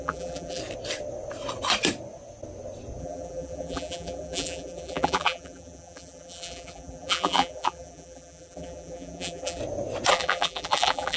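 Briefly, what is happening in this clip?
Scattered clicks and taps of small plastic slime containers being handled.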